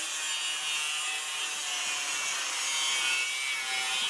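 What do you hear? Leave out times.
An unguarded angle grinder cutting through the steel rail of a square hay baler with a cut-off wheel. The wheel gives a steady, loud hiss against the metal, and the motor's whine wavers in pitch as the wheel is pushed into the cut.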